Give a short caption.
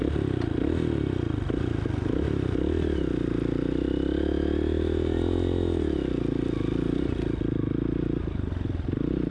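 Dirt bike engine running close by at low trail speed, its revs rising and falling as the throttle is opened and eased off several times.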